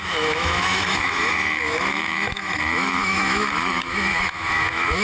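Yamaha YZ125 125cc two-stroke motocross engine revving up and down repeatedly as it is ridden hard on the race track, heard from the rider's helmet. The engine note drops sharply a few times, about two and a half, four and four and a half seconds in.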